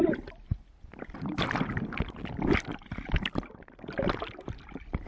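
Water churning and gurgling around a camera held just under the sea surface, with irregular splashes and sharp knocks.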